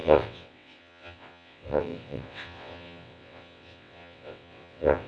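Wooden rolling pin rolling and knocking on a wooden board as dough is rolled out, with dull knocks in pairs about two seconds and five seconds in, over a faint steady hum.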